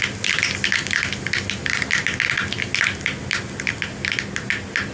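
Mustard seeds spluttering in hot oil in a small tempering pan: a rapid run of sharp pops and crackles, several a second, throughout.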